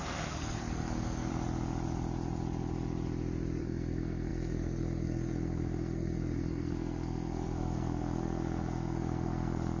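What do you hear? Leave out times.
Tractor-driven wood chipper running, with the tractor engine's steady drone underneath.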